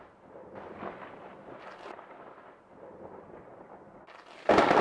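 A low rumbling background with faint crackle, then about four and a half seconds in a sudden loud crash-like blast that rings on with a rumbling tail.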